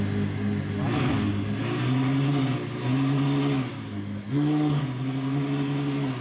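Ferrari F12's 6.3-litre V12 idling, then raised to slightly higher revs about a second in. It holds there with a few brief dips and eases back toward idle near the end.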